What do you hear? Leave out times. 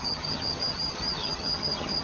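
A cricket chirping in a steady run of rapid, evenly spaced, high-pitched pulses. Under it is a faint low hum of honeybees flying at a Warré hive's entrance.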